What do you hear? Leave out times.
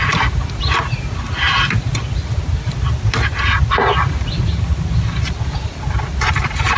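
Outdoor background of a steady low rumble.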